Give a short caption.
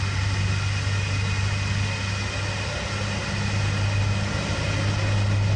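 An engine idling, a steady low hum that holds one pitch.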